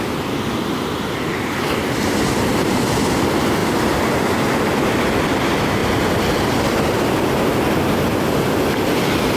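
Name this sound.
surf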